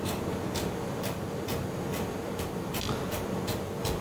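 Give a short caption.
Chef's knife dicing carrot into tiny brunoise on a plastic cutting board.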